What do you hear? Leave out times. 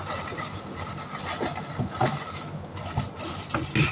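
Raw mussels being handled by hand: shells clicking and knocking against each other and the plate in a few sharp clicks.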